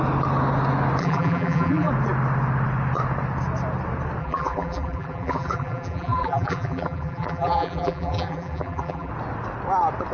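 Scattered sharp pops of pickleball paddles hitting the ball, about seven of them a second or so apart and loudest near the end, with people talking underneath and a steady low hum.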